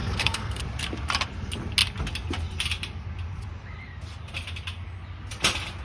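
A fly-screen door being unlatched and opened, with a series of sharp clicks and light knocks, then one louder click near the end, over a steady low rumble.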